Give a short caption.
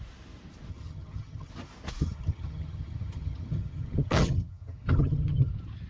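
Rustling and small knocks inside a pickup truck's cab as someone handles things in the back seat.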